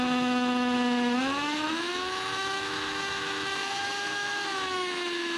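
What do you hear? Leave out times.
Bosch GSB 10 RE 500 W corded drill running steadily as it drills into a brick.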